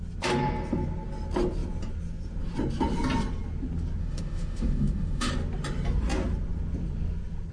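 Countertop toaster oven baking sweet potatoes: a low steady hum with scattered metallic ticks and clicks, the loudest a sharp clink with a short ring about half a second in.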